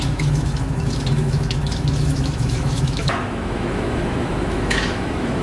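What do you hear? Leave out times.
Cold tap water running over hot enamelled beads on steel mandrels in a stainless steel sink, with a low hum and scattered sharp crackles as the hot metal and enamel are quenched.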